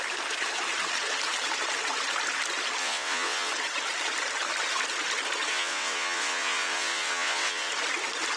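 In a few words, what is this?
stream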